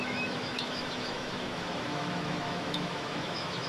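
Birds chirping outdoors over a low ambient hush, with two sharp clinks of a spoon against a bowl, about a second in and again near three seconds.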